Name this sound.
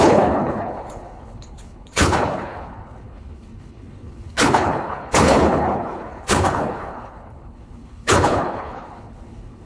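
revolver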